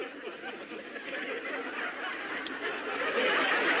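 A crowd of many voices chattering, with snickers and laughter mixed in, growing louder about three seconds in.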